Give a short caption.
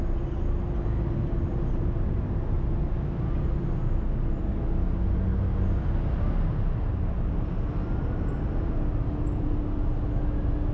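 City traffic and road noise heard from a car being driven through town: a steady rumble of engine and tyres.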